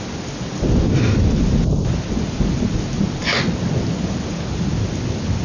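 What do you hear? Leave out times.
Thunderstorm.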